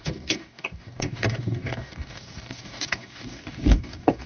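Keys jangling and clicking at a front door's lock, with a dull thump about four seconds in.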